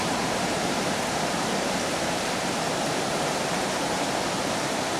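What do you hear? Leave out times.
River current rushing steadily, a constant even rush of flowing water.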